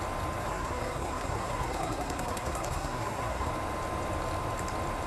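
Steady background noise with no speech: a low rumble and hiss with a faint, steady high whine.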